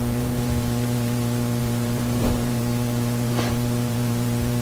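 Low, steady electrical mains hum, a buzz with a stack of overtones, with two faint ticks in the middle.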